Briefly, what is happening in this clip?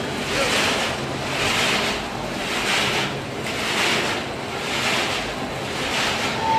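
Fried extruded snack sticks tumbling in a rotating seasoning drum.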